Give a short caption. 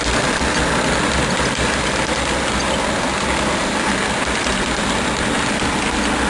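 HO-scale model train running along the track: a steady mechanical rumble and hum with many irregular light clicks, like wheels ticking over rail joints.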